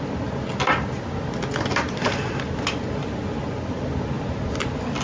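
Light clicks and taps of hands handling paper stickers and planner pages, about five scattered ticks with the sharpest a little over half a second in, over a steady low background hum.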